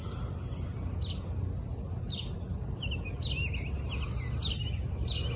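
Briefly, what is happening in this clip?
Small birds chirping.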